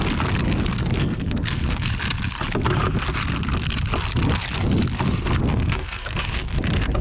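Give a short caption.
Plastic bag of frozen squid bait being handled, snipped and cut open: a dense crinkling and crackling of plastic over a heavy low rumble of handling noise on the microphone.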